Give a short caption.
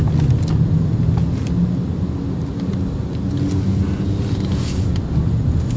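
Steady low rumble of a car's road and engine noise heard from inside the moving car.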